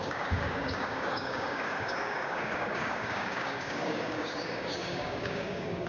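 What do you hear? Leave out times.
Table tennis balls clicking irregularly on tables and bats, with a steady hubbub of voices echoing in a large sports hall.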